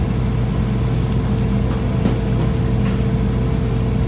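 A steady low mechanical hum with a faint constant tone, with a few faint clicks in the first half.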